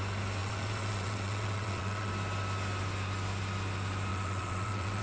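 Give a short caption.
Heavy diesel engine of earthmoving machinery running steadily, its pitch drifting slightly up and down.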